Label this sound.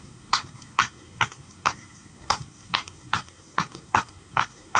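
pop-it toy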